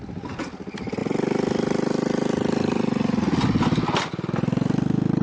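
Motorcycle engine running close by at low, steady revs, starting about half a second in. Partway through it dips in revs and picks up again, with a sharp click about three and a half seconds in.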